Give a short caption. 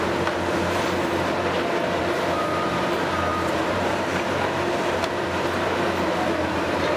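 Liebherr R 944 C tunnel excavator running steadily under load, its diesel engine and hydraulics working as it digs at the rock face.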